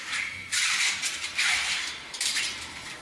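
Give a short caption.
Coils of narrow slit metal strip clinking and scraping against the slitting machine's metal rewind shaft and separator discs as they are handled by hand.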